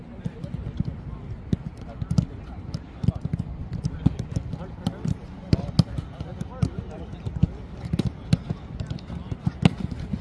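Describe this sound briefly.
Footballs being kicked and passed by several players on grass, a dense run of irregular, overlapping thuds.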